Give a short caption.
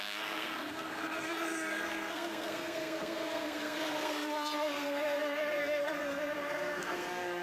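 Racing hydroplane's engine running at high revs, its pitch holding steady with a few dips and rises as the throttle changes.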